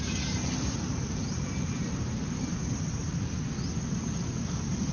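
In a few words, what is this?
wind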